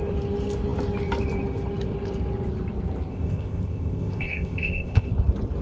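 Outdoor lakeside ambience: a few short, high bird chirps over a low rumble, with a steady distant hum that slowly drops in pitch and fades out about halfway through.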